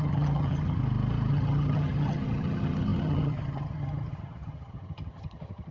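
Bajaj Pulsar N160's single-cylinder engine pulling steadily while climbing a steep dirt track. About three and a half seconds in the revs drop, and it settles into a quieter, even pulsing.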